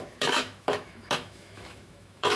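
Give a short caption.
A metal spoon stirring dry flour mix in a bowl, the spoon clicking and scraping against the bowl in short, irregular strokes.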